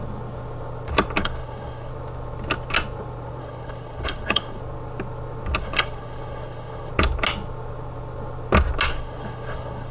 Sound effects > Other mechanisms, engines, machines
MECHClik-Blue Snowball Microphone Portable CD G Karaoke Player, Power Button, Press, On, Off Nicholas Judy TDC
A portable CD-G karaoke player power button being pressed on and off.
karaoke-player, portable, press, off, foley, Blue-Snowball, cd-g, button, power, Blue-brand